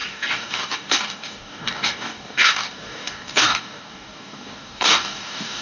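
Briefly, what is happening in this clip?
A match struck against the side of a matchbox several times.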